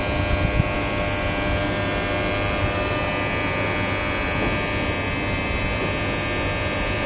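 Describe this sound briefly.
Steady electrical hum of a stationary Intercités passenger train's onboard equipment, a mix of many fixed tones.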